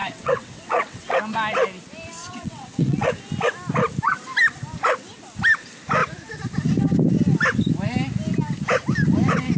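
Holstein calves calling and a border collie barking in short, repeated calls while it herds them, with a low rumbling noise that grows louder from about six and a half seconds in.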